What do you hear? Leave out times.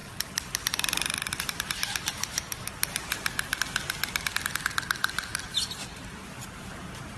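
Dolphin vocalizing in air from its blowhole.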